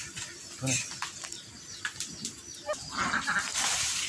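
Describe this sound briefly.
Animals calling.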